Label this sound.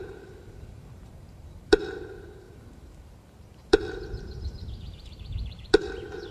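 metronome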